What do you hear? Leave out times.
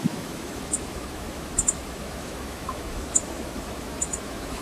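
Steady rush of a shallow, riffled river flowing.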